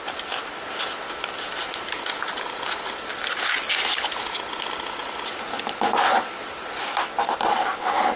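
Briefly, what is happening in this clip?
A sheet of origami paper being handled and folded by hand: irregular crinkling, sliding and creasing sounds as it is worked and opened out flat.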